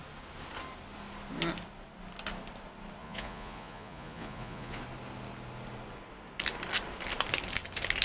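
A crunchy fried dough twist being chewed with the mouth closed, a few faint clicks in a mostly quiet stretch. Then, about six and a half seconds in, a burst of rapid crackling from the clear plastic wrapper around the twist being handled.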